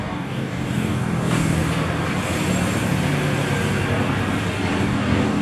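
Steady road-traffic noise with the low drone of motor vehicle engines running.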